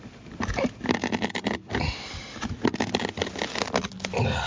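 A knife slicing through carpet and its backing in a quick run of short rasping cuts, with the cut carpet pulled up near the end.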